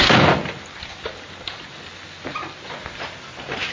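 A front door being shut, closing with one solid thud about a quarter second in. A few faint clicks and knocks follow.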